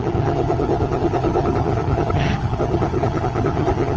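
Coloured pencil shading on drawing-pad paper: a soft scratching made of quick back-and-forth strokes.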